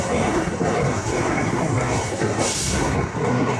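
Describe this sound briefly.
Climax geared steam locomotive under way, heard up close: a steady clatter of running gear and wheels on the rails.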